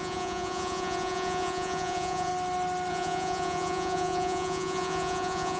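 HSD spindle of a 4-axis CNC wood router running at high speed while milling a wooden block. It gives a steady high whine over the noise of the cutter chewing through the wood.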